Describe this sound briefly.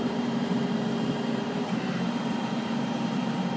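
Excavator-mounted hydraulic log splitters forcing logs apart, with wood cracking and splintering over the steady hum of the machines' engines.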